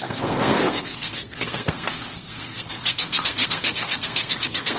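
A pencil eraser rubbed back and forth over pastel marks on paper. It starts soft and uneven, then from about three seconds in turns to quick, regular strokes, about six a second.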